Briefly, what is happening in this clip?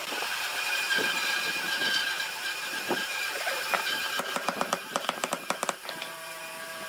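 Metal bar clamps being handled and tightened on a wooden box: scattered knocks of clamp jaws and wood.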